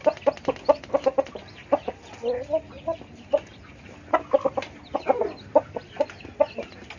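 Broody Bangkok game hen clucking over newly hatched chicks: quick runs of short, low clucks with an occasional drawn-out note.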